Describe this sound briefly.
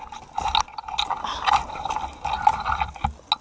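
Footsteps crunching and scuffing over loose rocks and dry brush on a steep slope, with twigs and leaves scraping past, in a run of irregular crackles and clicks.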